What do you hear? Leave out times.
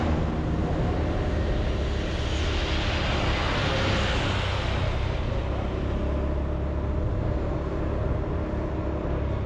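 Motor vehicle on the move along a paved road: a steady engine note with road and wind noise.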